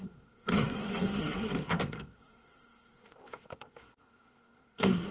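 An old Volvo windscreen-wiper motor turning a lathe's lead screw through gear wheels, running, stopping and starting again as its forward/reverse switch is flipped: it runs in short stretches of a second or two with quiet gaps between, and a few faint clicks in the longer gap.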